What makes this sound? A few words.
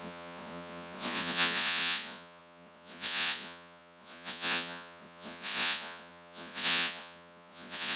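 welder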